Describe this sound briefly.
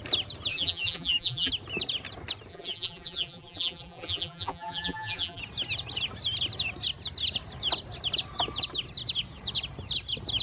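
A flock of baby chicks and ducklings peeping constantly, a dense chorus of high, quick, falling peeps with occasional faint taps underneath.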